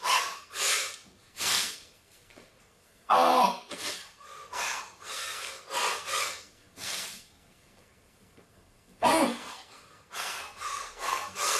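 A weightlifter breathing hard and forcefully under a loaded barbell during back squats. There are three runs of quick, sharp breaths with short pauses between them, and a loud voiced grunt about three seconds in and again about nine seconds in.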